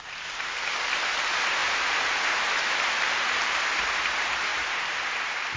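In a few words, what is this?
crowd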